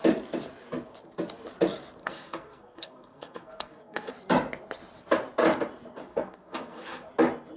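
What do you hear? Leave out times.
Irregular knocks and clatter, some sharp and loud, coming at uneven intervals.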